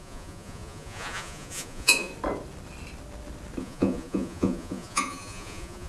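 Kitchen utensils and dishware clinking: two sharp ringing clinks about three seconds apart, with a few soft knocks between them.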